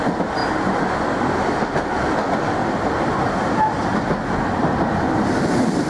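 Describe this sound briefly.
Hiroshima Electric Railway 3700 series resistor-controlled tram running along the line, heard from inside the car: a steady rumble of wheels on rail, with the traction motors hardly audible.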